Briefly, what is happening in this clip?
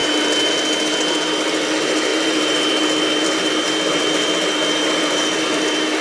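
Black & Decker electric hand mixer with a whisk attachment whipping egg whites in a stainless steel bowl.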